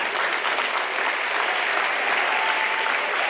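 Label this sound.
applause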